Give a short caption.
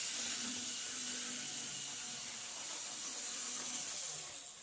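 Lima N gauge Class 55 Deltic model locomotive chassis running along the track with its shell off.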